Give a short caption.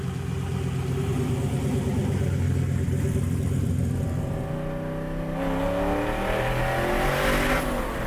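Turbocharged 363 small-block Ford V8 in a 1970 Ford F-100 pickup, idling with a steady low rumble.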